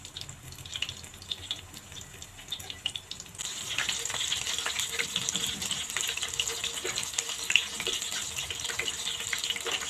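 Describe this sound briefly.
Flour-coated chicken drumsticks deep-frying in hot oil in an aluminium pan: a dense sizzle full of small crackles.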